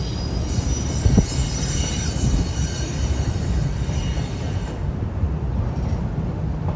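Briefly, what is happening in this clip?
Double-stack intermodal container train rolling over a steel truss bridge: a steady low rumble of wheels and cars with a couple of sharp knocks.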